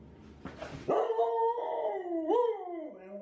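A dog's long howling 'talk': one drawn-out vocal call lasting about two seconds from halfway in, sliding down in pitch, lifting briefly once, then trailing off low. A couple of short breathy huffs come just before it.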